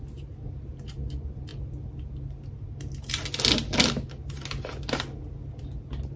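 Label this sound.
plastic film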